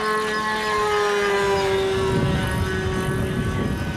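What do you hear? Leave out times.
Radio-controlled model airplane in flight.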